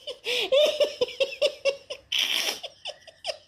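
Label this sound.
laughter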